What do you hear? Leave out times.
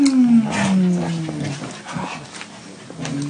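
Three long, drawn-out vocal calls sliding in pitch. The first falls.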